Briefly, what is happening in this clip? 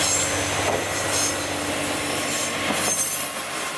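A three-car JNR KiHa 40-series diesel railcar train (KiHa 47 and KiHa 40) approaches and passes close by.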